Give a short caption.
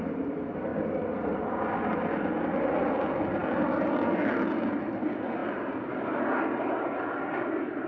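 F-16 fighter jet's single engine running in afterburner through display manoeuvres.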